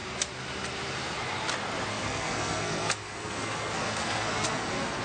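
Steady rumble of road traffic, with a few sharp clacks of rifles being slapped and spun in silent precision drill, the strongest about three seconds in.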